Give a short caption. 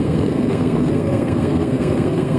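Marshall steam roller travelling along the road: a loud, steady rumble of the moving engine and its rolls.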